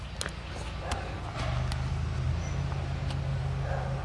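A steady low motor hum starts about one and a half seconds in and holds a constant pitch. A few light clicks come earlier.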